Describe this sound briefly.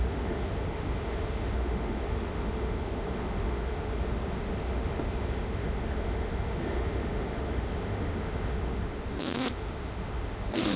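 Steady background hum of a large exhibition hall.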